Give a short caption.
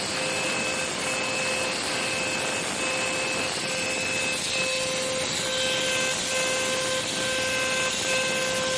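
High-speed CNC spindle at 24,000 rpm milling aluminium-silicon alloy with a 45° V-insert engraving tool.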